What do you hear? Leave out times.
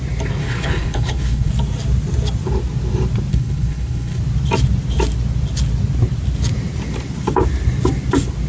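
Small scissors snipping stacked deer hair to trim and round the body of a fly: faint, irregular sharp snips scattered through, over a low steady hum.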